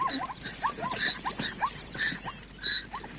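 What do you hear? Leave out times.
Wild animal calls: a rapid string of short chirps.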